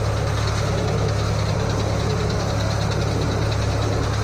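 Tractor engine running steadily while it pulls and drives a round baler making hay bales, a constant low hum with the baler's machinery turning underneath.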